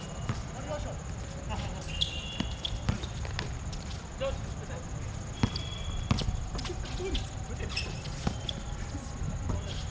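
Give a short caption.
A basketball bouncing and being dribbled on a hard outdoor court during a game: sharp, irregular knocks scattered throughout, with players' voices now and then.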